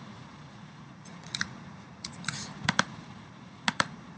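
Computer mouse and keyboard clicks: several short, sharp clicks, some in quick pairs, as objects are selected and keys pressed.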